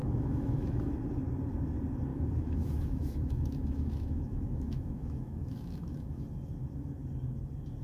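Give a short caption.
A car driving on the road: a steady low rumble of engine and tyre noise.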